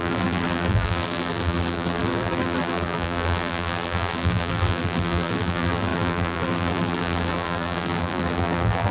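Ocean surf breaking and washing up a sandy beach, a steady rushing wash, with wind buffeting the microphone in irregular low gusts.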